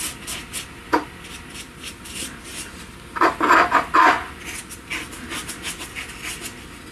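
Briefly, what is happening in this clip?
Sandpaper rubbed back and forth in short strokes over a hand-carved wooden spoon, against a steady background hum.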